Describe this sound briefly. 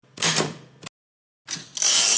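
Typewriter keys striking.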